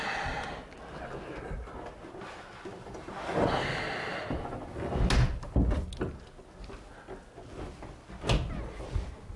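Heavy beech butcher-block countertop being set down and shifted into place on wooden base cabinets: a rubbing slide about four seconds in, then sharp wooden knocks, two close together after about five seconds and one more near the end.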